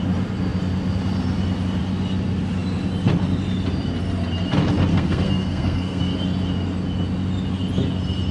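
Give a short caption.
Caterpillar 336E excavator's diesel engine running steadily while it digs and slews.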